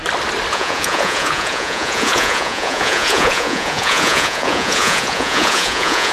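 Footsteps splashing through a shallow, rocky creek over the steady rush of flowing water; the water sound grows louder about half a second in.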